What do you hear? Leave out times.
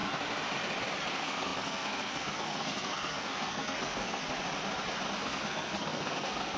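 Steady rushing hiss of the steam plant, with a faint low hum beneath it, unbroken throughout.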